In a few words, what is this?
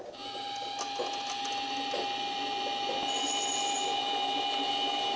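lathe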